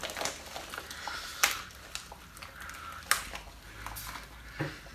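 Black latex hood being stretched and pulled down over the head, its rubber rubbing against the latex mask and suit, with a few sharp clicks as it is tugged into place.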